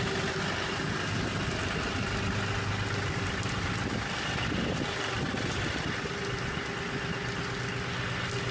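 Farm tractor engine running steadily at idle, a low even hum. A brief louder stretch of irregular noise comes about four to five seconds in.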